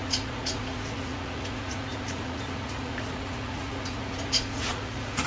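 A few short, sharp clicks of a screwdriver and small screws being handled on a desk, two near the start and two near the end, over a steady low hum.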